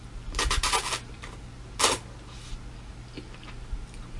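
Ramen noodles slurped into the mouth in a cluster of short noisy bursts about half a second to a second in, then once more about two seconds in, followed by fainter mouth sounds of eating.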